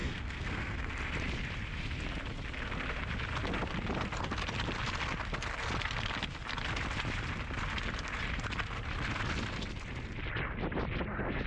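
Wind buffeting the microphone in a loud, steady rumble, with small knocks and scrapes through it.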